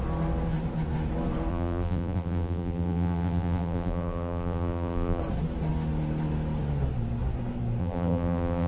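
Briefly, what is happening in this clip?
Peugeot 205 rally car's four-cylinder engine heard from inside the cabin, driven hard on a special stage. The revs climb and drop again and again as the driver changes gear and brakes for corners.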